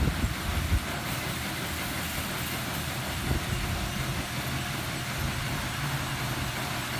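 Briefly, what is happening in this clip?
Specialty Equipment Futura Millennium touchless car wash blasting high-pressure water spray over a car: a steady hiss of spray with a machine hum underneath.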